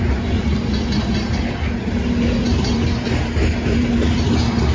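Freight train hopper cars rolling past close by: a steady rumble with the clatter of steel wheels on the rails.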